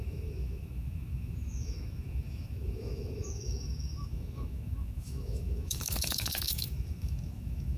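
Outdoor riverside ambience: birds chirping, with a few short high calls that slide down in pitch, over a low rumble. About six seconds in a loud, rapid rattle of clicks lasts under a second. The background drops off suddenly a little after eight seconds.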